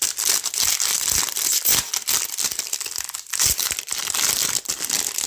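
Foil trading-card packet crinkling and tearing as it is handled and ripped open, a dense run of sharp crackles.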